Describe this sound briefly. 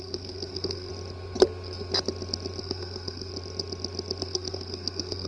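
Physically damaged hard drive running with a steady hum and a fast, continuous clicking buzz.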